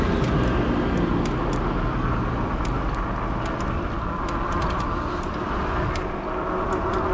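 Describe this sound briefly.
Road traffic heard close by while riding: a motor vehicle's steady engine hum and tyre noise, with scattered light clicks.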